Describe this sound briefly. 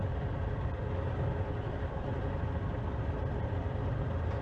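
Outboard motor running steadily as the boat trolls, with a constant hum over rough wind and water noise.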